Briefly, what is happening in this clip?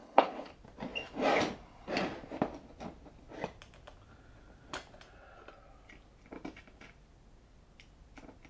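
Light, irregular clicks, taps and scrapes of small metal parts being handled on a thin aluminium plate: 3 mm countersunk pop rivets pushed into countersunk holes and a DZUS quarter-turn fastener spring set over their stems.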